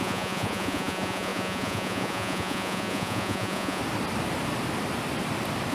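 Fast mountain river rushing over rocks and rapids: a steady, unbroken rush of white water.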